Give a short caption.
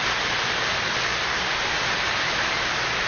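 O-gauge model freight train running on three-rail track.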